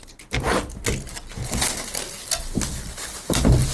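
Clear plastic shrink-wrap being torn and crumpled off a sealed trading-card box by hand: a string of irregular crackles and rustles, loudest about three and a half seconds in.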